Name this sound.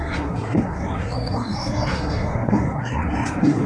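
ambience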